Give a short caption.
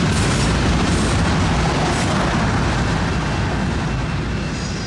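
BNSF freight train with a trailing GE C44-9W distributed-power locomotive rolling past and moving away, the rumble of engine and wheels on the rails fading steadily.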